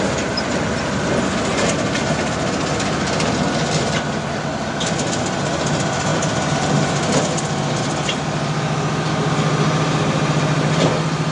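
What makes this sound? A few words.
tractor engine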